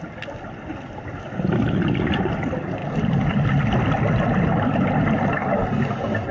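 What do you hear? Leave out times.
Underwater sound of a scuba diver breathing through a regulator.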